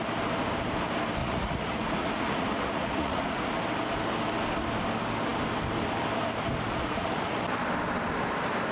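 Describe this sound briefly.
Steady engine drone with a constant hum held at a few fixed pitches, under wind noise.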